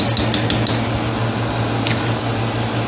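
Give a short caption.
A utensil clinks and scrapes against a metal saucepan in several short runs of quick taps, over a steady low hum.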